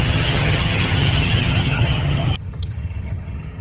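A bus's engine running close by: a loud, steady rumble with hiss that cuts off suddenly about two and a half seconds in, leaving a quieter low steady hum.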